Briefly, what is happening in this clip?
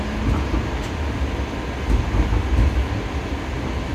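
Cabin ride noise of a TTC Bombardier Flexity Outlook low-floor streetcar in motion: a continuous low rumble of steel wheels on the rails with a faint steady hum, swelling louder a couple of times.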